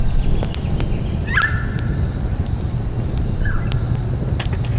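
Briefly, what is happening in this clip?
Steady high-pitched chorus of insects.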